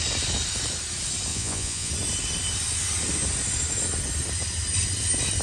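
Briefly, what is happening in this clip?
Freight train cars rolling past: a steady rumble with thin, high wheel-squeal tones and faint clicking of wheels over the rails.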